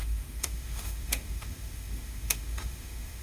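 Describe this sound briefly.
Sheets of patterned scrapbook paper being leafed through by hand: a string of light, short paper flicks and ticks over a low steady hum.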